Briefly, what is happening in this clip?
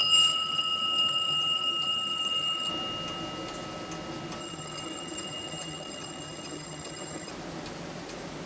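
WUBA moon-phase wall clock striking its bell: one ringing stroke.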